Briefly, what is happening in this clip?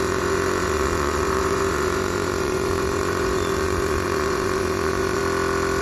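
Small air compressor running steadily with an even hum while it supplies air to paint spray guns, with the hiss of spraying over it.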